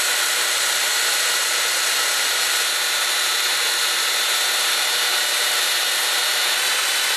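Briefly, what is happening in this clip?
Belt sander running steadily with the narrow tip of a powder horn pressed against the moving belt, grinding the horn down to a round shape; a continuous loud whir with the hiss of the abrasive on horn.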